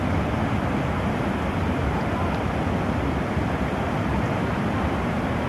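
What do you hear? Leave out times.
Steady rush of water spilling over a low weir.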